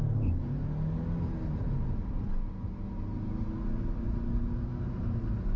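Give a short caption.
Turbo-diesel VW Golf Mk6 heard from inside the cabin while driving down a drag strip, with steady engine and road noise.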